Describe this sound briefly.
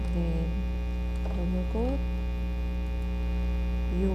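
Steady electrical mains hum with a long series of overtones, unchanging throughout.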